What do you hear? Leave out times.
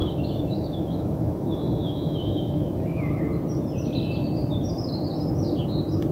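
Songbirds singing in short, varied chirping phrases over a steady low background of outdoor noise.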